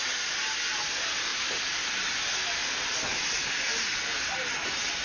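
Steady, even hiss of steam from a steam locomotive alongside a train of vintage carriages.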